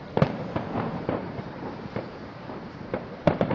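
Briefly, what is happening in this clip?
Aerial fireworks going off in quick succession.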